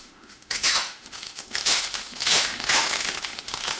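Wrapper of an Upper Deck hockey card pack being torn open and crinkled in several loud bursts of rustling as the cards are pulled out.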